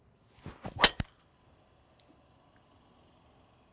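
A golf driver swing: a short whoosh of the club through the air, then a sharp, loud crack about a second in as the PING G430 Max 10K driver head strikes the ball.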